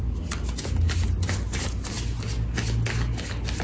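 A deck of tarot cards being shuffled by hand: a faint, continuous run of soft, irregular card clicks, several a second.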